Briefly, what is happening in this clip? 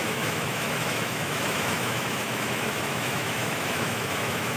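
Rain falling steadily: an even, unbroken hiss of heavy rain.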